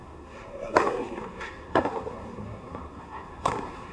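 Tennis racket strings hitting the ball three times: a serve about a second in, the return about a second later, and another shot near the end, each a sharp single pop.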